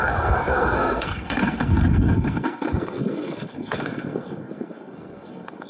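Skateboard wheels rolling over concrete, with two sharp clacks of the board about a second in. The rolling rumble stops short of halfway, and one more sharp clack comes about three and a half seconds in.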